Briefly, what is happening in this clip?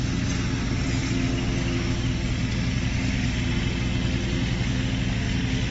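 Engine of a grass-cutting machine running steadily: a constant low, even hum that does not change.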